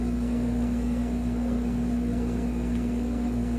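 Steady background hum with one constant tone, unchanging throughout.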